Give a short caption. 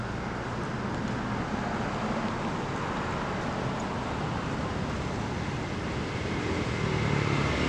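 A motor vehicle engine running over a steady background of road noise.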